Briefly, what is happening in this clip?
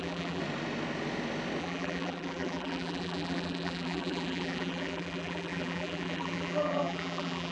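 Steady hum inside an idling semi-truck cab.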